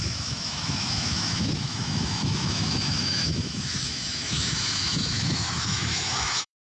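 MiG-21 turbojet engine running at taxi power as the fighter rolls past: a steady high whine over a low, uneven rumble. The sound cuts out abruptly about six and a half seconds in.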